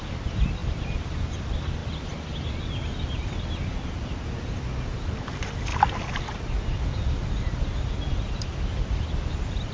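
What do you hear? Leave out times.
Low rumbling wind-and-water noise around a fishing boat on the water.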